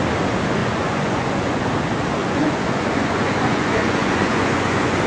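Steady rushing water, an even roar of noise with no breaks.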